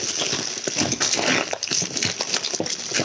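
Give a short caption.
Thin plastic shipping mailer being torn open and crumpled by hand: continuous crinkling and rustling of plastic with many small crackles.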